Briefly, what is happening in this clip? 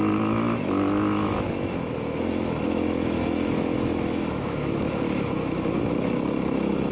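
Honda CRF250R's single-cylinder four-stroke engine under way on a dirt bike.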